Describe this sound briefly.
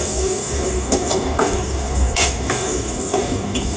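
Wooden spatula stirring raw chicken pieces into a thick tomato masala in a pan, with a soft wet sound and a few irregular sharp knocks of the spatula against the pan.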